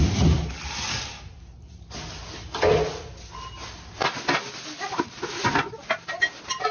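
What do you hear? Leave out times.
Flat-pack dining table parts being handled.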